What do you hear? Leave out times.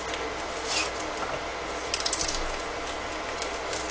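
Gelatin dessert box and its paper powder packet crinkling and tearing as they are opened, in several short bursts of rustling, over a steady background hum.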